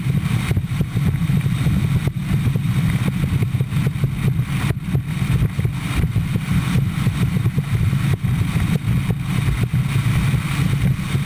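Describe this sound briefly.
Bass boat's outboard motor running steadily at cruising speed, a constant low drone with rushing wind and water noise over it.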